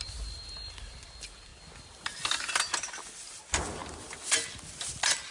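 The last rumble of a recoilless gun's shot fades out. Then come scattered sharp metallic clinks and knocks as the crew handles the gun and its rounds, three of them louder and under a second apart in the second half.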